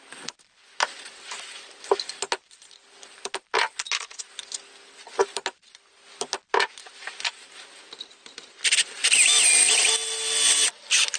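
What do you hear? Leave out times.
Bench-mounted angle grinder grinding a small steel plate held against its disc, with a steady motor whine whose pitch dips each time the steel is pressed in, and a hiss of grinding.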